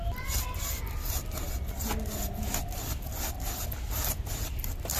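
A whole Japani puti fish (silver barb) being scaled on a boti, its body drawn against the upright curved blade in quick, even scraping strokes, about three a second, that rasp the scales off.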